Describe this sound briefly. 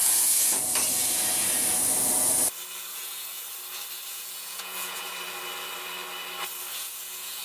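CNC plasma cutter torch cutting 1.5 mm steel sheet: a loud, steady hiss of the arc and its air jet.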